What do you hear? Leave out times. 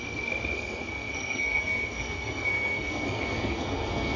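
A loaded iron-ore train passing at speed.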